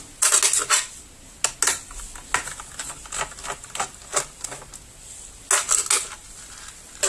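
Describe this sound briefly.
Small screwdriver unscrewing the hard-drive screws from a laptop's plastic base: irregular light clicks and scrapes of metal on metal and plastic.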